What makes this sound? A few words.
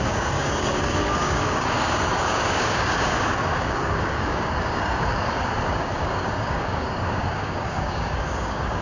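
ambient noise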